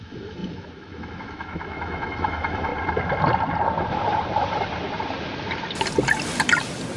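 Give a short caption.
Scuba diver breathing through a regulator underwater.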